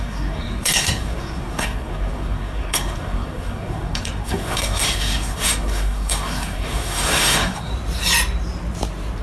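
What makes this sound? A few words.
kitchen utensils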